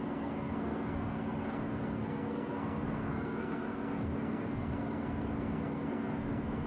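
Dennis Trident 2 double-decker bus with a ZF automatic gearbox driving along, heard from inside the passenger saloon. Its diesel engine and driveline give a loud, steady drone that holds the same pitch throughout.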